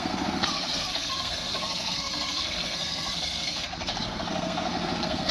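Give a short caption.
Homemade engine-driven circular sawmill ripping an old mahogany board lengthwise.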